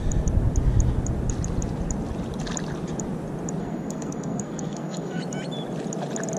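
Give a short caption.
Spinning reel ticking as a small hooked trout is reeled in.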